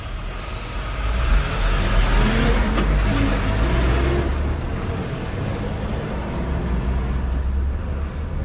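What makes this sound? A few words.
truck engine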